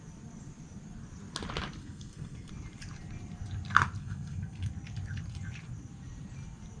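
Red fox chewing and crunching food, with a few sharp crunches; the loudest comes about four seconds in.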